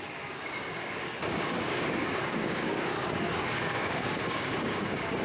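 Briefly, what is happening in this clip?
A pot of tom yum soup at a rolling boil over a gas burner.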